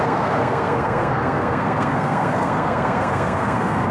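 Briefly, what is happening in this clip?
Steady roar of freeway traffic.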